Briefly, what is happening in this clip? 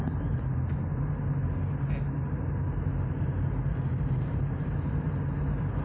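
Steady engine and road noise inside the cabin of a car moving along a highway, mostly low-pitched and unchanging.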